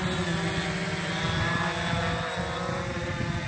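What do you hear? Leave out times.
Quanum Spider 700 multirotor drone's electric motors and propellers humming in flight, a stack of steady tones that shift slightly in pitch as it manoeuvres.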